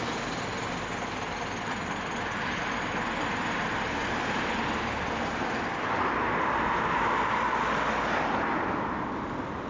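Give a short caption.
Buses and other road traffic passing close by.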